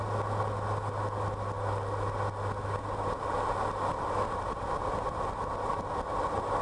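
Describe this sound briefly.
A car driving steadily on the road: continuous engine drone and road noise.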